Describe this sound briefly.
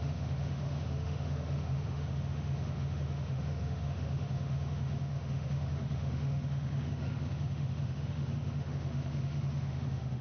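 A 1971 Chevrolet Camaro pro street car's engine idling steadily.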